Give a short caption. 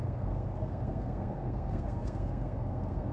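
Steady low rumble of a car heard from inside the cabin.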